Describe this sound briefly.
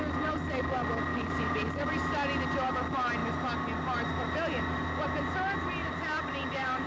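A woman talking over a loud, steady machine drone made of several constant hum tones that never lets up.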